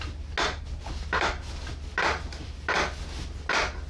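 Yamaha R1 front end being pumped up and down by hand on its forks, giving a sharp metallic clank with each stroke, about six in a row at a steady pace of roughly one every 0.7 seconds. This is done to settle the free fork leg square on the front axle before its pinch bolts are tightened.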